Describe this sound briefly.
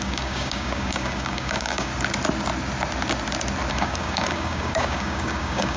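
Hands handling and opening a small cardboard product box, the dimmer's packaging.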